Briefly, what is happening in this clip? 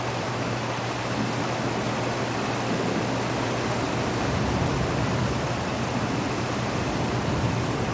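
Steady heavy rain during a thunderstorm.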